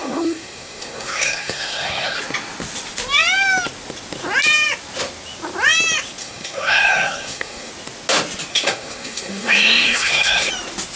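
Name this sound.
cat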